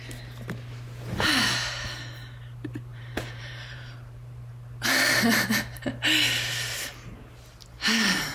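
A woman's breathy sighs and exhalations, winded after dancing, with a short burst of laughter about five seconds in.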